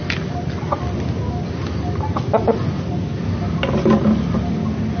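Chickens clucking: two quick clucks about two and a half seconds in and a third about a second later, over a steady low background rumble.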